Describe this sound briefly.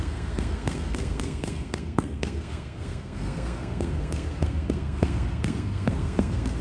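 Rubber mallet tapping a large ceramic floor tile over and over to bed it down into the wet mortar beneath.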